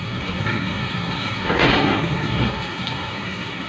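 Steady rain hissing on open ground, with one brief, sharp, louder burst of noise a little under two seconds in.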